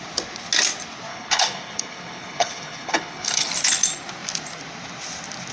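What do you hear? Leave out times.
Small sewing-machine accessories (plastic bobbins, presser-foot parts, a needle packet, a small tool) clicking and clattering as they are handled and set down on a hard stone floor, with rustling bursts from the clear plastic accessory bag.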